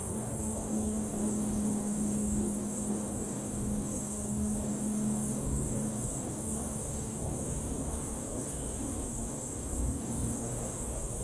Soundscapes > Nature
Along the bike trail in Gulf State Park, Gulf Shores, Alabama, 6AM. birdsong, crickets, insects.